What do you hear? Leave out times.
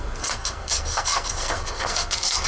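3D-printed plastic scissors cutting paper.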